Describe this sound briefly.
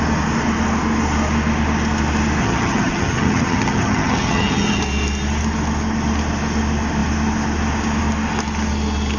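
Diesel engine of a hydraulic excavator running steadily at close range, a constant low drone, with a bulldozer working nearby.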